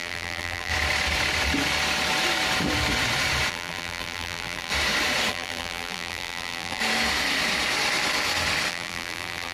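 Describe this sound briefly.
Home-built vertical band sawmill running steadily, a continuous machine drone with a steady high whine from the blade drive.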